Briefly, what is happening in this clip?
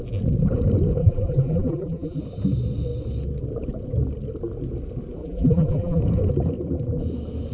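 Scuba regulator breathing heard underwater over a steady low rumble.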